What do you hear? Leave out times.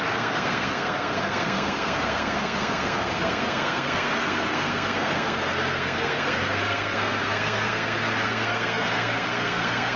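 Steady mechanical rumble and hiss of industrial machinery running, a waste-processing line's motors and conveyors, with a low hum underneath that shifts in pitch now and then.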